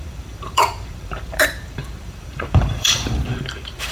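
Mouth sounds of drinking from a bottle of orange juice, with a couple of short swallows, then a low thump and a sharp click as the bottle is set down on the table about three seconds in.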